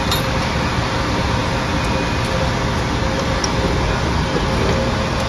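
A steady rushing machine noise runs throughout, with a few light metallic clinks near the start as gloved hands handle a steel clamping fixture.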